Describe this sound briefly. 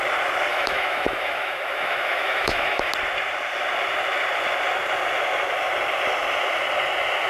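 A steady faint hiss with about a dozen sharp clicks scattered through it.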